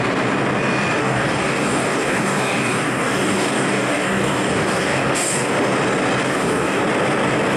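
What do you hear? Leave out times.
New York City Subway R142A train departing a station platform and picking up speed past it, a steady loud train noise with some wheel squeal and clatter.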